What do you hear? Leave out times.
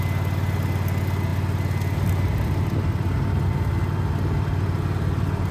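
Single-cylinder petrol engine of a Rabbit ride-on lawn mower running steadily.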